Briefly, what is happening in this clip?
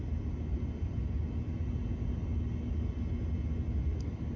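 Daikin RMXS48LVJU inverter heat pump outdoor unit running, its compressor and fan giving a steady low hum with a faint steady tone. The unit is low on R410A refrigerant: its compressor is drawing only about half its rated current.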